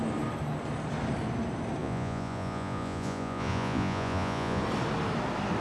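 Car assembly plant floor noise: a steady mix of machinery hum and hiss with a faint high whine. About three and a half seconds in, the whine stops and the noise turns brighter and hissier.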